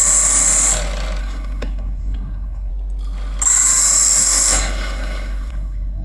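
A graver ground against a coarse diamond disc spun by a micromotor, twice, each time for about a second, with a high hiss. This is the rough shaping of the graver before finishing. A steady motor hum runs between the two contacts.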